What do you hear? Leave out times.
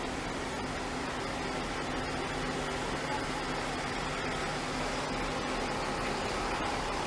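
Steady vehicle noise of buses and traffic running.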